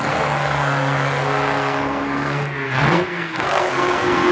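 Racing car engine running fast and steady, with its pitch stepping higher about three seconds in.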